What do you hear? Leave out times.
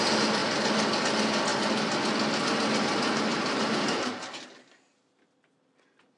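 Boxford lathe running with a boring bar cutting inside a bore in chuck-held work: a steady machine drone with a high whine that comes and goes as cuts start and end.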